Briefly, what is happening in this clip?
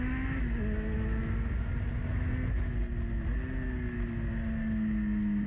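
Kawasaki Z900's inline-four engine pulling through the bends, its pitch climbing and falling with the throttle.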